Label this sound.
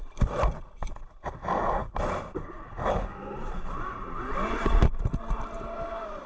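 camera handling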